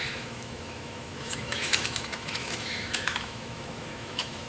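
Light clicks and soft rustles of hard plastic being handled: a folded drone turned over in the hands, with small clusters of clicks about one and a half and three seconds in.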